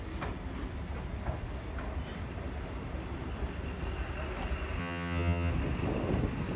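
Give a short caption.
Passenger train running on the rails: a steady low rumble with a few sharp wheel clicks over rail joints.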